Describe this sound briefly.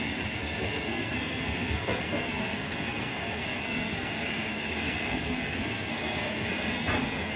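Container freight train's wagons rolling past close by: a steady, loud rumble of steel wheels on rail with thin high ringing tones from the wheels and an occasional faint clack.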